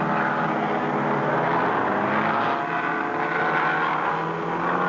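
Formula Junior single-seater racing cars' engines running at high revs as the cars go by: a steady engine drone whose pitch shifts a couple of times.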